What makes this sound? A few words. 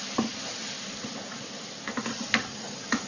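frying pan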